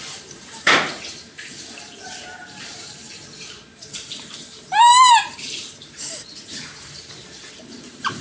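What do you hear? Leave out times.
A caged monkey giving short calls that rise and fall in pitch, four in all.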